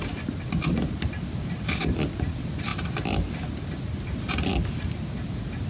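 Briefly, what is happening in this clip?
Carving chisel pushed by hand, paring the sawn edges of an oak fret: a series of short, irregular scraping cuts and snicks.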